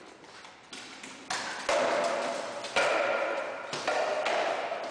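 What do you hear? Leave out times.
SCA heavy-combat sparring: rattan swords striking shields and armour, about eight sharp blows, each ringing and echoing as it fades, some with a metallic ring from a steel buckler.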